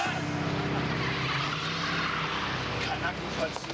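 A car engine running steadily as the car drives along a cobbled street, with tyre noise, dying away near the end.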